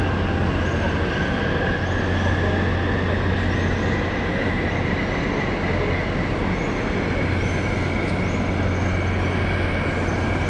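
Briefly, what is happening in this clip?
Steady low drone of marine diesel engines from a harbour tug pushing against a large container ship's hull and from the ship itself during berthing.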